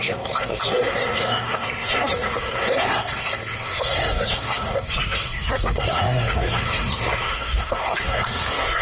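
A flock of chickens clucking, with many short calls overlapping.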